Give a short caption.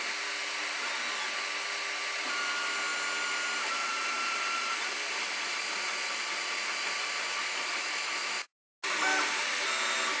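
Ord Bot 3D printer printing its first layer.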